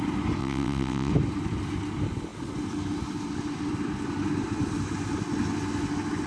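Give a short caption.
Kubota combine harvester's diesel engine running steadily as it cuts ripe rice, a continuous low hum.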